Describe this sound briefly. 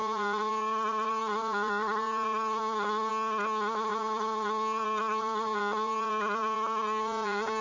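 Shandong Nuoman NM-E10 mini excavator's engine running at full throttle while digging a trench, a steady drone at one pitch that wavers slightly and continually as the load changes.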